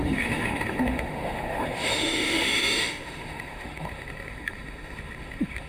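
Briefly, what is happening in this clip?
Scuba diver breathing through a regulator underwater.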